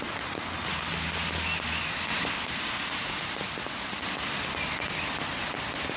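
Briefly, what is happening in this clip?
Steady rushing noise of rain and a swollen, fast-flowing river in flood. Scattered sharp taps come through in the later part.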